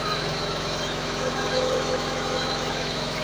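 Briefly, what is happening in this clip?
Engine of a generator running steadily: an even, unbroken low hum.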